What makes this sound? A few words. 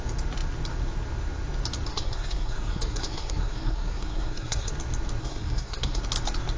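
clicks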